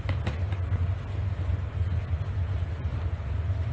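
Steady low background rumble, with a few faint clicks of tarot cards being handled and a single thump just before the end as cards are laid down on the table.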